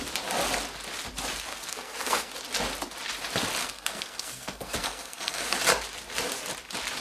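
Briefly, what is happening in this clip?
Cardboard box being torn open by hand: irregular ripping of cardboard and packing tape, mixed with crinkling of clear plastic wrapping as the contents are pulled out.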